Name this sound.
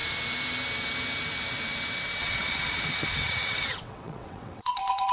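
electric drill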